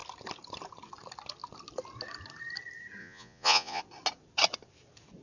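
Water poured from a plastic bottle into a titanium mug, trickling and splashing against the metal for about four seconds. Then a few sharp clicks in quick succession.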